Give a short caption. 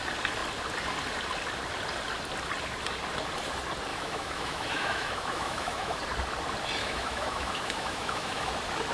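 Shallow rocky stream running steadily, with scattered small crackles from a wood fire.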